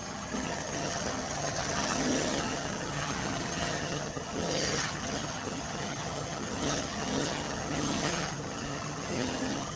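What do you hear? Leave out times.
Dirt bike engine heard from the rider's helmet camera, its pitch rising and falling again and again as the throttle is opened and closed along a trail.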